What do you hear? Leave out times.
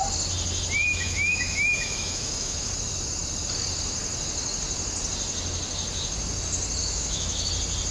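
Insects chirring steadily at a high pitch.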